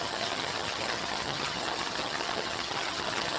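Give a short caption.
Steady rain falling on forest and vegetation: an even, unbroken hiss.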